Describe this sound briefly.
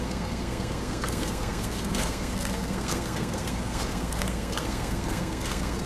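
Thick Parmesan cream sauce simmering gently in a saucepan on low heat, with small scattered bubbling pops as a silicone spatula stirs it, over a steady low hum.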